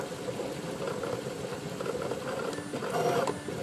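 3D printer running: its stepper motors whir steadily as the print head moves across a PLA print, with briefly shifting tones a little after three seconds in.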